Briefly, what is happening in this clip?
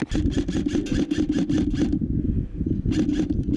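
Airsoft electric rifle (AEG) firing full-auto.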